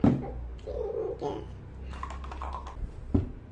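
A toddler making short squealing vocal sounds, with two sharp knocks as a plastic bowl and cardboard box are handled: a loud one just after the start and another near the end.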